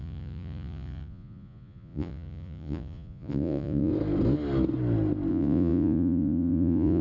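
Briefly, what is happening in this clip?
Quad (ATV) engine running on a dirt trail, its pitch rising and falling as the throttle is worked.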